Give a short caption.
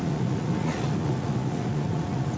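Steady in-flight cabin noise of a passenger airliner: a loud, even low rush of engines and air, with a faint steady hum of tones in it that fades later on.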